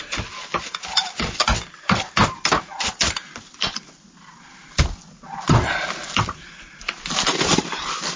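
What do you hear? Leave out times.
ATV engine running steadily while riding along a trail.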